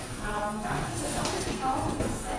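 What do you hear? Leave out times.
A group walking on a hard floor: many overlapping footsteps with heel clicks, and several people talking among themselves.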